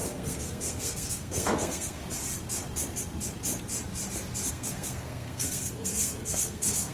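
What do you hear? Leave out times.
Felt-tip marker writing on flip-chart paper: a run of short, quick strokes.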